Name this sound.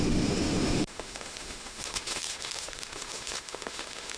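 camp stove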